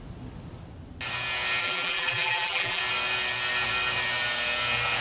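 Power grinder starting suddenly about a second in and grinding steadily into a seized bolt on the Land Cruiser's bumper that keeps spinning instead of unscrewing: a loud, harsh hiss with a steady whine.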